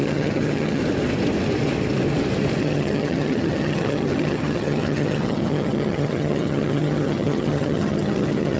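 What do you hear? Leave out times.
Stream water pouring steadily over a small weir, a continuous rushing.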